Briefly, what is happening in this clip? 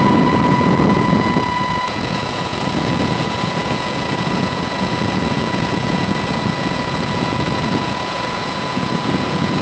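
Black Hawk helicopter in flight, heard from the open cabin door: steady rotor and engine noise with rushing air and a constant high whine.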